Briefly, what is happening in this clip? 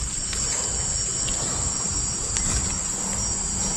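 Steady, high-pitched insect drone, with a few faint clicks scattered through it.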